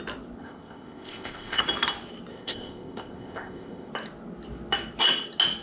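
Light metallic clinks and taps of a steel wheel puller's plate and bolts being fitted onto a snowmobile suspension idler wheel. Scattered single clinks with a short ring, coming closer together near the end.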